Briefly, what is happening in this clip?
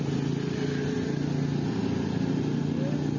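Steady heavy rain, with vehicle engines passing on the wet road and tyres hissing through water.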